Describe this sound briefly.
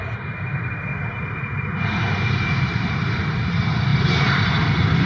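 Embraer E-Jet airliner's twin GE CF34 turbofans at takeoff power during the takeoff roll.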